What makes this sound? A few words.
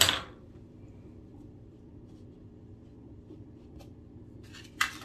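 scraper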